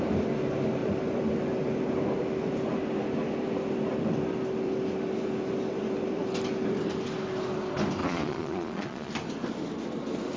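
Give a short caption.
Konstal 105Na tram running along the line, heard from inside the car.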